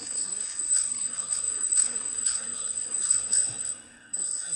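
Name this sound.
drone motors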